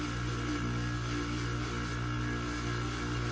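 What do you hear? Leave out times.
Electric buffing motor running steadily with a buffing wheel spinning on its threaded spindle: an even hum with a few held tones.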